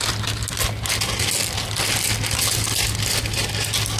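Gravel crunching and crackling irregularly under a Tibetan mastiff puppy's paws as it moves about.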